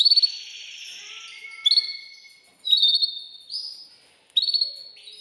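Canary singing: several short phrases of fast rolled trills of repeated notes, each starting abruptly and fading off.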